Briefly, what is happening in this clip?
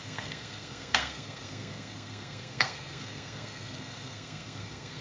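Steel spoon stirring potatoes and pointed gourd frying in oil in a steel kadhai, over a steady sizzle.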